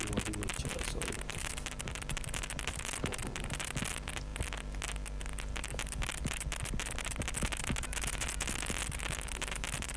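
Loud crackling static and hiss on the microphone, dense irregular crackles over a steady low hum: the recording's noise fault.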